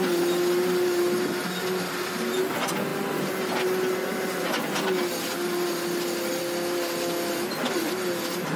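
Case 580 Super R backhoe loader's diesel engine running under hydraulic load as the backhoe digs, with a steady whine that sags in pitch twice. Several sharp knocks come from the bucket working against soil and stones.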